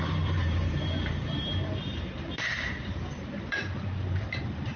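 Three hand-hammer blows on a steel punch over a steel block, each a sharp metallic strike with a brief ring. The first, about two and a half seconds in, is the loudest, and the last is the faintest, over a steady low hum.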